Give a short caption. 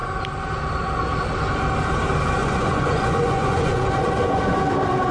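Two Aurizon diesel-electric locomotives at the head of an empty coal train approach and pass close by, their engine rumble and a steady whine growing steadily louder as they near.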